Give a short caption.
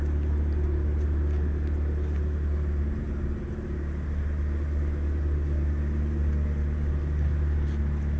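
An engine or motor running steadily, a deep even drone that holds one pitch without revving.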